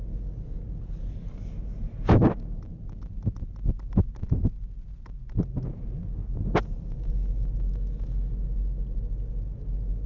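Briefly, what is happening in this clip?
Steady low rumble of a car driving on a paved road.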